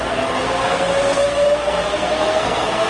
Fengshan Station - Platform
in the station platform waiting for the train, Sony Hi-MD MZ-RH1, Rode NT4